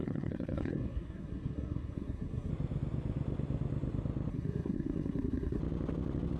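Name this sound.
motorcycle engine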